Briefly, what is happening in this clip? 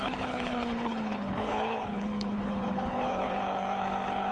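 Dwarf car's motorcycle-derived engine heard from the onboard camera during a race.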